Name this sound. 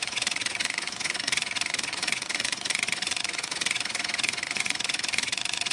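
solenoid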